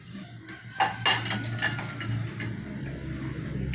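Metal spoon and fork clinking and scraping on ceramic plates as children eat: two sharp clinks about a second in, a few lighter taps after, and one more near the end.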